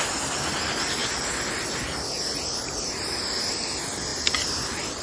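Handheld butane torch flame hissing steadily while heating lead body solder on a fender seam, with one faint tick about four seconds in.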